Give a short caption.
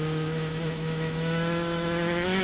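Single-seater race car engine at racing speed.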